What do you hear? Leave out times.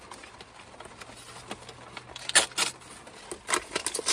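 Light rain on a parked car's roof, heard from inside the cabin as a faint, steady patter.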